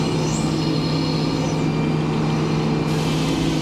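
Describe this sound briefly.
Circular sawmill running under power as its large circular blade cuts lengthwise through a big white pine log, a steady machine drone with the hiss of the cut rising and falling.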